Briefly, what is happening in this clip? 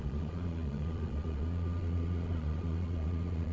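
Cabin noise inside a Bombardier CRJ-900 descending on approach: a steady, loud low rumble from the jet's tail-mounted General Electric CF34 turbofans and the airflow, with a thin steady whine above it.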